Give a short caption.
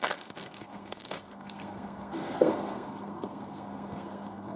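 A trading card pack's wrapper being torn open and crinkled by hand. A few sharp handling clicks come first.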